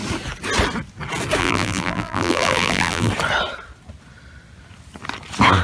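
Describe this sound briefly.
Tent door zipper being pulled open.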